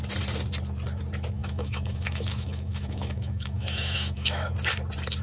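Cooked crab being pulled apart by hand: a run of small cracks and snaps from the shell, with brief tearing rasps about half a second and three and a half seconds in. Under it runs a steady low hum.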